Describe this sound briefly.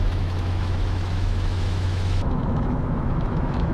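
Cabin noise of a moving Hyundai van on a wet road: a steady hiss with a low engine drone.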